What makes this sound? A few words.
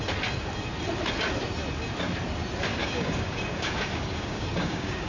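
freight train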